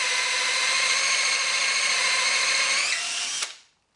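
Cordless drill spinning a hole saw into plywood: a steady motor whine over the scrape of the teeth, cutting on without a break so that the friction scorches the wood and overheats the saw. The pitch wavers and the drill cuts off suddenly about three and a half seconds in.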